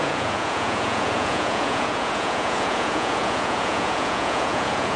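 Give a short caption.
River water rushing over rocks and boulders in a steady, loud roar.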